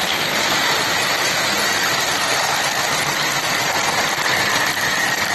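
OO gauge model train running along the layout track: a steady mechanical rattle of wheels on rails with a faint steady whine and small clicks.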